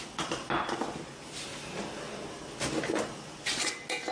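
A series of sharp clicks and knocks from a kitchen cupboard and spice tins being handled, with a short rustle about two seconds in.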